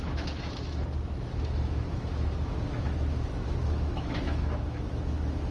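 Passenger ferry's engines running with a steady low rumble, heard from on deck, under a constant noisy hiss.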